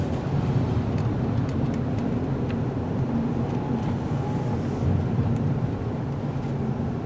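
Steady road noise heard inside a moving car: engine and tyres on a rain-soaked road, with a few faint ticks.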